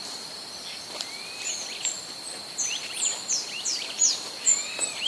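Wild birds chirping and calling at dawn: short high chirps and quick downward-slurred notes from several birds, growing busier about halfway through. A thin, steady high tone runs underneath.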